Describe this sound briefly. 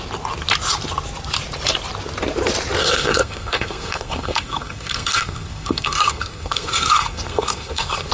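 A person biting into and chewing firm, crisp small wild fruits, close up: a long irregular run of sharp crunching bites and chewing sounds.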